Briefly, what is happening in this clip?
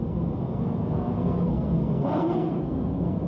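Dwarf race cars' motorcycle engines running on a dirt oval: a steady engine rumble.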